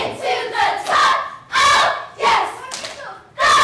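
A cheer squad shouting a cheer together in short, loud bursts about every half to three-quarters of a second, with a short pause near the end.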